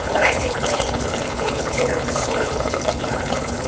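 A large piece of meat sizzling and bubbling in hot fat and juices in a stainless steel pot, a steady frying hiss with small crackles.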